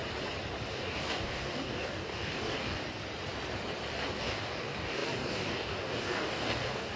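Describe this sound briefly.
Steady wind blowing across the microphone over the wash of choppy sea waves, with no distinct engine tone.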